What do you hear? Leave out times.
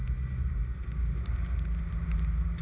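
Vehicle driving on an unpaved dirt road: a steady low rumble of engine, tyres and road, with a few faint ticks.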